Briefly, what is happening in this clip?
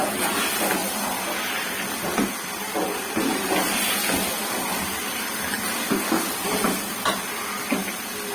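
Steel spoon stirring and scraping thick semolina-and-jaggery halwa in a metal kadai, with irregular clacks of the spoon against the pan over a steady hiss.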